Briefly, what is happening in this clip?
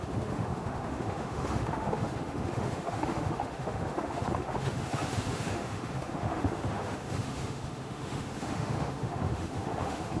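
A fishing boat's inboard engine drones steadily as the boat runs under way, with water rushing along the hull and wind buffeting the microphone.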